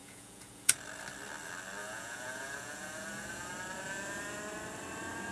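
A sharp click about half a second in, then a 12-volt fan motor spinning up, its whine rising steadily in pitch and beginning to level off near the end as the speed control brings it up to speed.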